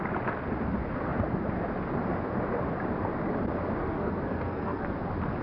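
Steady outdoor rushing noise, even and unbroken, with no distinct calls or knocks standing out.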